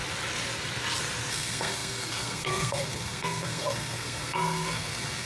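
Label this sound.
frying meat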